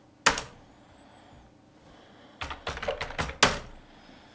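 Computer keyboard keystrokes: a single sharp key press about half a second in, then a quick run of keystrokes a little past halfway that ends in a harder press. This is the Enter key sending a git push command, then an SSH key passphrase being typed and entered.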